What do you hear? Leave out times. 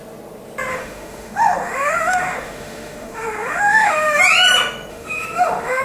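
Newborn puppy crying: short, high squeals that rise and fall, coming in repeated bouts through most of the clip.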